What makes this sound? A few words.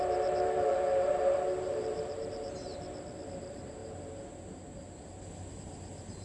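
steam whistle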